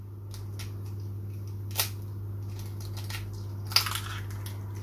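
An eggshell being cracked and broken open by hand over a dish: a sharp crack about two seconds in and a louder one about four seconds in, followed briefly by the shell crackling as it is pulled apart. A steady low hum runs underneath.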